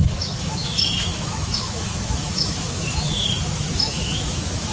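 A bird calling in the background, repeating a short high chirp roughly once a second, each call a sharp tick followed by a lower note, over a steady low outdoor rumble. A brief low thump comes right at the start.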